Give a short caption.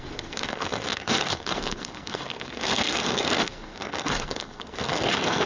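Plastic food bags crinkling as they are handled: a tortilla package and zip-top bags being opened and moved about, in irregular rustling bursts.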